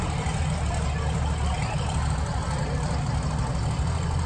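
Engine of an extreme off-road tube-frame buggy idling: a steady, deep rumble with no revving.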